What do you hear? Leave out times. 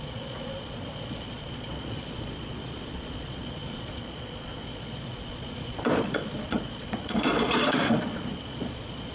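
Scattered metal clinks and knocks as a steel socket and wiper arm are set between the jaws of a bench vise and the vise is tightened to press a bushing in.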